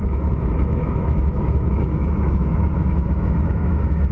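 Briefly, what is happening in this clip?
Wind buffeting an action camera's microphone, with bicycle tyres rumbling on asphalt, on a fast downhill ride. A loud, steady rush, deepest in the low end.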